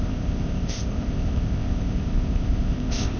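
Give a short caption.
TCV Karat city bus engine heard from inside the cabin while driving, its pitch rising and falling with the changes in speed.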